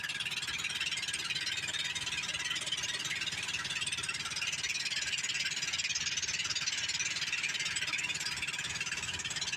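Motorboat engine running steadily under way, with a steady rush of wind and water.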